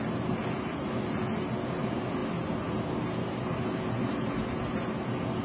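Laser engraving machine running while it marks lettering into wooden sticks: a steady rushing machine noise with a thin high whine on top, which wavers and breaks up about four seconds in.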